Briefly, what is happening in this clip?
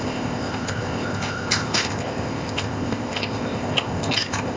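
Cats chewing a fried cassava snack (jalabia), with about a dozen irregular sharp crunches over a steady background noise.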